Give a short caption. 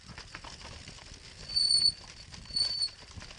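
Mountain bike ridden fast down a rooty dirt trail: tyres and frame rumbling and rattling over the ground.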